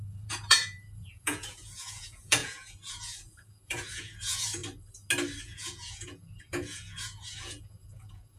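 Metal kitchenware clattering: irregular knocks and clinks about once a second, with scraping between them, from utensils working against a metal saucepan.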